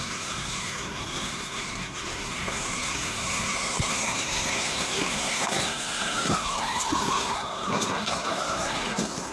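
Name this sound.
RC crawler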